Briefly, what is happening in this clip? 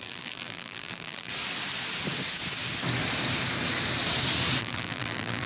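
Heavy rain falling, a steady hiss whose tone shifts abruptly a few times as one rain recording cuts to the next.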